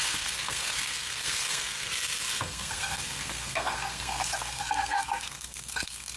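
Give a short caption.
Shredded potato and carrot pancake (gamjajeon) batter sizzling in hot oil in a nonstick frying pan.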